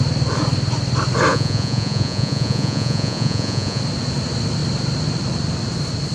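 A few short macaque calls about a second in, over a steady low hum and a constant high-pitched whine.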